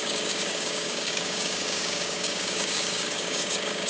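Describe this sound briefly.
Compressed air hissing steadily from an air blow gun as it blows dust out of a truck's air-conditioning cabin filter.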